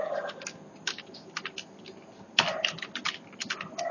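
Typing on a computer keyboard: a short run of keystrokes at the start, a pause with a few stray taps, then a quicker run of keys a little after halfway.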